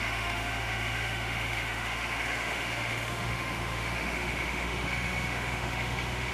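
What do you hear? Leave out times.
1994 Kenworth T800 dump truck's diesel engine idling steadily.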